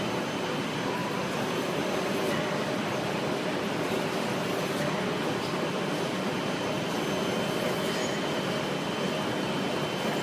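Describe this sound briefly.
Automatic band saw log cutter for toilet-paper rolls running, cutting paper logs into rolls: a steady mechanical hiss with faint steady whines.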